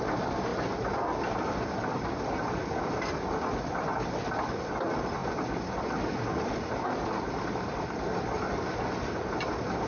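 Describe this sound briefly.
Steam traction engine running while being driven: a steady clatter of gearing and motion work mixed with the hiss of steam.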